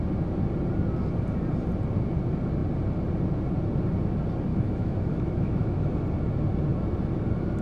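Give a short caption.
Steady low rumble of wind buffeting the microphone during snowfall, holding an even level throughout.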